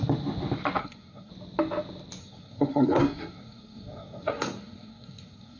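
Light handling sounds on a wooden tabletop as a coaxial cable with a fitted compression connector is set down and a plastic compression crimping tool is picked up. There are a few scattered clicks and knocks with short rustles, the sharpest about three seconds in, over a faint steady high-pitched whine.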